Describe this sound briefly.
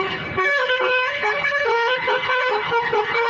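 Tour bus's basuri-type telolet air horns playing a continuous tune, note after note.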